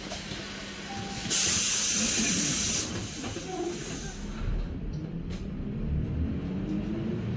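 Inside a city bus, a loud hiss of air from the brakes releasing about one and a half seconds in, lasting about a second and a half. Then the engine and tyres rumble more strongly as the bus pulls away on a wet road.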